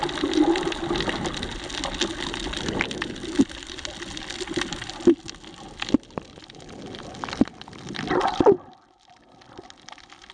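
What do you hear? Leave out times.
Water rushing and sloshing around a camera held underwater while snorkeling, with scattered sharp knocks.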